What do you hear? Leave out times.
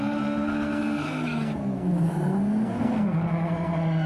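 Car engine revved hard on the throttle, its pitch rising and falling again and again, with tyres squealing and skidding on the track.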